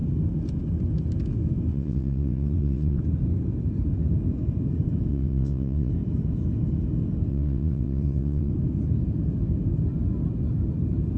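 Steady low rumble inside the cabin of a Boeing 737 MAX 8 climbing after takeoff: its CFM LEAP-1B jet engines at climb power together with airflow over the fuselage, with a few faint clicks near the start.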